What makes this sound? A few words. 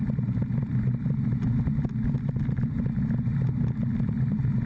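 engine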